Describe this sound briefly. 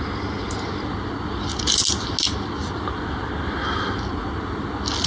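Australian one-dollar coins clinking against each other as they are handled. The clinks come in three short clusters.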